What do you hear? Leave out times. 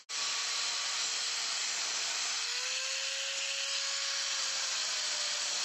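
Handheld angle grinder cutting through a steel saw blade: a steady grinding shriek, its motor whine rising each time the disc comes free and sinking under load.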